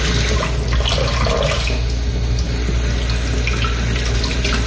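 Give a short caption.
Kitchen tap running into a stainless steel sink, the stream splashing over hands and filefish fillets being rinsed on a plate, with louder splashing now and then.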